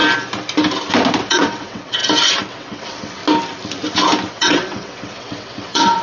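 A metal spoon scraping and knocking against a metal pot as thick curry masala is stirred and fried (bhuna). There are about nine irregular strokes, each with a short metallic ring; the loudest come near the start and about five and a half seconds in.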